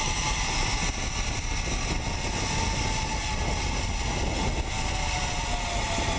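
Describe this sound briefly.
Zipline trolley pulleys running along a steel cable.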